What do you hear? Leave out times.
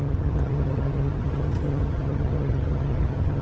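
Steady road and engine noise inside a moving car's cabin, picked up by the dashcam's own microphone: a low, even rumble of tyres and engine at a steady cruising speed.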